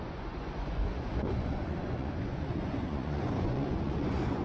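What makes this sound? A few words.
sea waves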